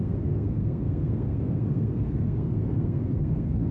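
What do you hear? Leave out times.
Steady low rumble of a jet airliner's cabin in cruise flight, engine and airflow noise.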